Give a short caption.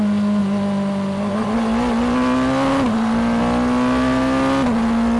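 F2 single-seater racing car engine at high revs, heard onboard with wind rush: the note climbs and steps down at upshifts early on, holds steady along a straight.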